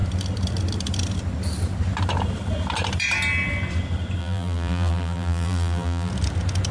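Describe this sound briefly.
A small metal blade scraping wet slate pencils, shavings dropping onto a steel plate: scattered scrapes, clicks and clinks, with a few louder ones, over a steady low hum.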